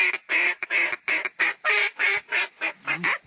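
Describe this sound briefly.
Duck call blown in a long run of rapid, evenly spaced quacking notes.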